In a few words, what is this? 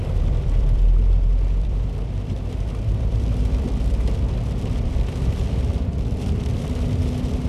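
rain on car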